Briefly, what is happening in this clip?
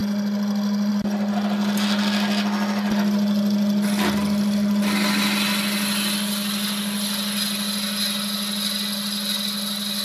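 Wood lathe running with a steady hum while a hand-held turning chisel cuts the spinning workpiece.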